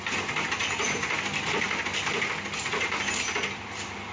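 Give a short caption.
A bamboo satay-skewer machine's motor hums steadily.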